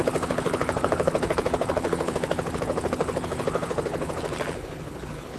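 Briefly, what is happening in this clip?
Helicopter rotor chopping at a fast, even beat over a steady engine hum.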